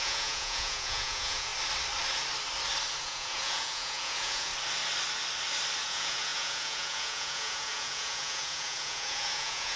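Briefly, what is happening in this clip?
Electric angle grinder with a sanding disc grinding a leaf-spring steel knife blank.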